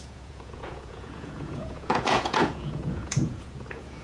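Clicks and light knocks of small makeup items being picked up and set down on a tabletop during false-eyelash application, with a louder cluster of clatter about two seconds in.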